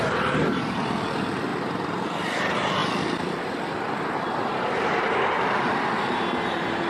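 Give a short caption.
WDP4B diesel-electric locomotive with its EMD two-stroke diesel engine running as the train approaches, its horn sounding several times.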